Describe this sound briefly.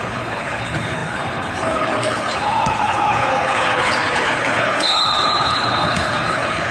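Indoor volleyball in a large sports hall: many players and spectators calling out and chattering, with balls being struck and bouncing on the court.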